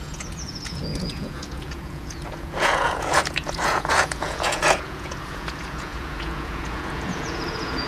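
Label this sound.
plastic tray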